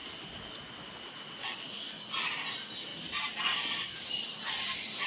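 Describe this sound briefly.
Saffron finch chirping.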